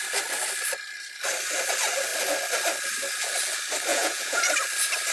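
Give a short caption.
Compressed-air paint spray gun hissing as it sprays, in several short stretches that change abruptly from one to the next.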